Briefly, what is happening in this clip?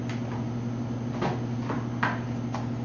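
Room tone: a steady low hum with a few scattered small knocks and clicks.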